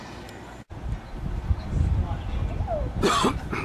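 A person's cough, one short loud burst about three seconds in, over a low irregular rumble on the microphone; the sound drops out for a moment a little under a second in.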